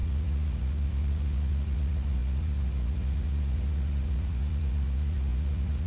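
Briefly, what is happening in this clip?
Steady electrical hum with a layer of hiss that does not change.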